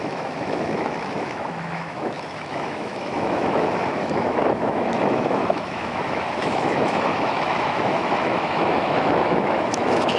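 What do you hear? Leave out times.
2016 Skeeter ZX190 bass boat's outboard motor running at speed as the boat turns and runs across choppy water, mixed with wind buffeting the microphone and the hiss of spray and waves.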